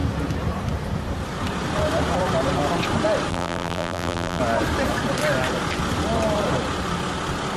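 Steady low rumble of a running vehicle engine, with faint voices talking from about one and a half seconds in.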